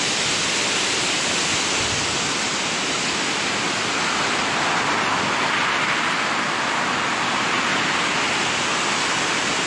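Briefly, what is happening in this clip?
Rushing water of the Çoruh river in spate, swollen by spring rains, pouring over concrete weir drops: a steady, loud rush that swells now and then.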